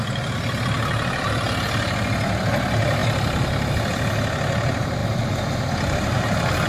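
Sanman 6000 tractor's engine running steadily.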